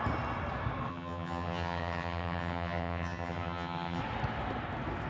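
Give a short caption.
Volleyball smacks ringing in a large gym hall.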